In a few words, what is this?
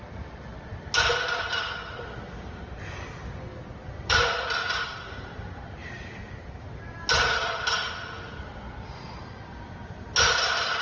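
barbell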